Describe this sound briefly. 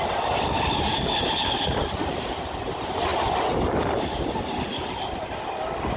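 Electric multiple-unit suburban train sounding two long horn blasts.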